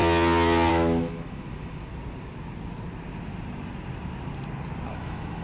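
A bus's roof-mounted 'ship horn' (klakson kapal) air horn blaring one deep, steady blast that cuts off sharply about a second in. After it, the bus's engine runs on with a steady low rumble.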